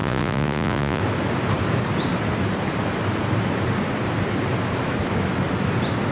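Steady rush of a waterfall and river rapids, with a few faint, short high chirps.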